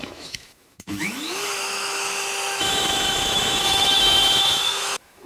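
Makita plunge router switched on, its motor whine rising quickly to full speed and then running steadily. It gets louder about two and a half seconds in as the bit cuts a groove in plywood, then cuts off abruptly.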